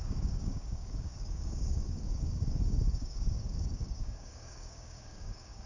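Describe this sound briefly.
Insects calling in a steady high-pitched chorus.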